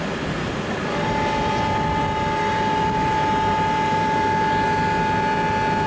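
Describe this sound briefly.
Diesel locomotive horn on an Indian Railways line.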